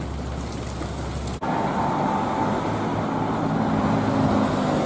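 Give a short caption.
A string of outdoor sounds joined by cuts. First a steady low hum.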